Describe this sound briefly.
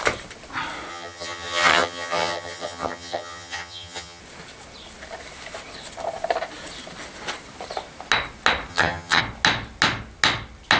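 Stone being worked into lime mortar in a rubble wall by hand, with scattered scraping and rubbing.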